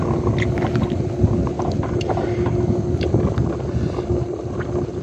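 Eating with chopsticks from a ceramic bowl: small scattered clicks of the chopsticks against the bowl, with chewing, over a steady low hum.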